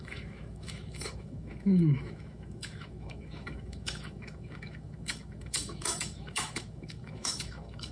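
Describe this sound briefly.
Close-up mouth sounds of a person eating buttered corn on the cob and seafood: chewing with scattered sharp wet clicks and smacks.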